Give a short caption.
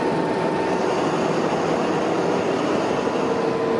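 Diesel engine of a Class 43 HST power car running at a station platform with a steady drone.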